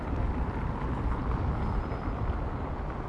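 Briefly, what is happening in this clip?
City street traffic with vehicles driving past.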